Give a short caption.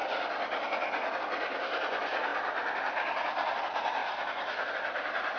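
Narrow-gauge steam locomotive 99 1774 running with its train, a steady, even noise with no distinct exhaust beats.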